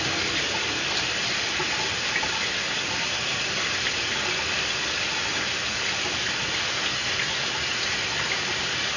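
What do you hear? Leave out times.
Water running steadily from a kitchen mixer tap into a stainless steel sink and over a hand held under the stream.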